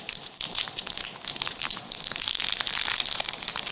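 Crinkling and crackling of plastic trading card pack wrappers and cards being handled, a run of small irregular crackles.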